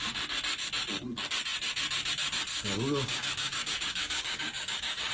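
Choppy static hiss pulsing about seven times a second, with one brief faint voice-like sound about two and a half seconds in.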